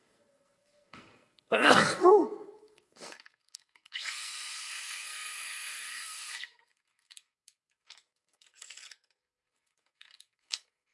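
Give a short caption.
A cordless plunge-cut saw on a guide rail cutting through a stack of clamped planed roof battens, in two short runs.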